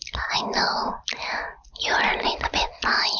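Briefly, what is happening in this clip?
Close-up mouth sounds into a binaural ear microphone.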